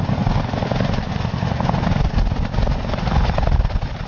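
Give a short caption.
Boeing CH-47 Chinook tandem-rotor helicopters running with their rotors turning: a loud, steady, rapid rotor chop with thin, high turbine whine over it. The sound changes abruptly a few times.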